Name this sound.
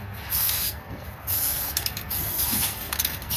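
spray can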